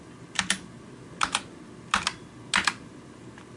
Typing Slow A01
John Gomez Single key presses on a MX Cherry silent
Typing, key, MUS152, slow